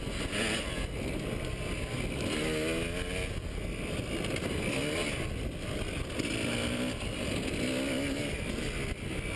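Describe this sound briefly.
KTM 300 two-stroke dirt bike engine under hard riding.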